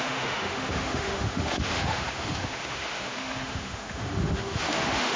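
Small surf washing up a sandy beach and around rocks, coming in two swells, with wind buffeting the microphone. A sharp thump about one and a half seconds in is the loudest moment.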